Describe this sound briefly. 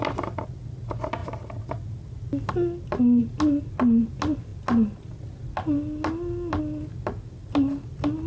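Plastic Littlest Pet Shop toy figures being handled and set down on a tabletop: a string of light clicks and taps.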